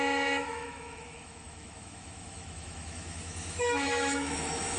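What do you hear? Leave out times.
Diesel locomotive approaching with its engine rumbling.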